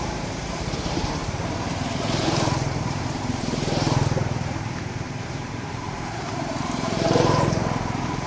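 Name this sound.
water splashing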